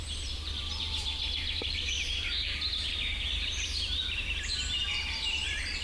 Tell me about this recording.
early morning forest ambience of the Morasko nature reserve. due to early hour there is not much impact of the local traffic. the diversity of bird calls is amazing. some of the calls can be heard only around this hour.